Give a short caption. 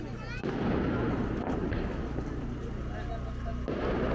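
A fireworks display.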